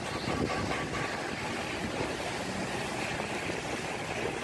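Steady rush of wind and rain from Hurricane Dorian's storm, with no clear breaks.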